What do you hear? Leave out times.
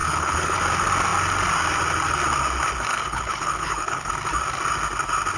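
Honda TRX700XX ATV's single-cylinder four-stroke engine running low and steady as it crawls over rocks.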